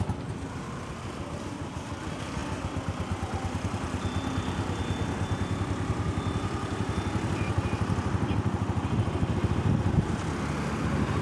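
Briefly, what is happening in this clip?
Motor scooter engines running in road traffic, with road and wind noise growing slowly louder.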